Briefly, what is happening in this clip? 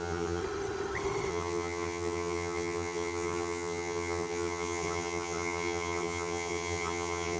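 Electric stand mixer running steadily as its flat beater creams butter and sugar in a stainless steel bowl, a motor hum with a low steady tone.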